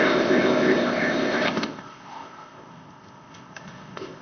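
Warco WM180 mini lathe running under power with the half nut engaged on the lead screw, taking the final single-point thread-cutting pass: a steady mechanical whine with many tones from the motor and gear train. It stops abruptly with a click about two seconds in, and a few faint clicks of handling follow.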